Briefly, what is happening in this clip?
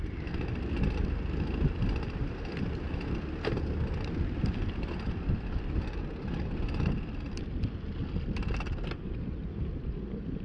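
Mountain bike rolling downhill over a rough dirt road, heard on a GoPro: steady wind and tyre rumble with frequent sharp rattles and knocks as the bike jolts over the bumps.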